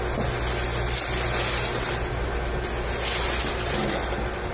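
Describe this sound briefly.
Black plastic wrapping crinkling and rustling in irregular bursts as it is pulled and torn off a cardboard box, over a steady low hum.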